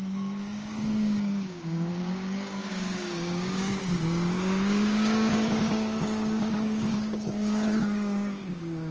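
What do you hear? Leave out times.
A car engine held at high revs as the car spins donuts on loose lakebed dirt.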